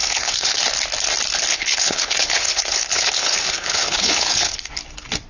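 Clear plastic bag crinkling for about five seconds as a handheld radio's antenna is worked out of it, then a few faint clicks near the end.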